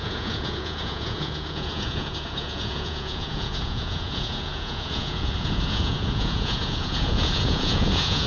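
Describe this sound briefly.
Freeman self-propelled hay baler at work.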